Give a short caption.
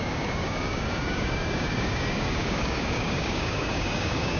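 Jet engine spooling up: a loud rushing noise with several whines rising in pitch one after another, growing steadily louder.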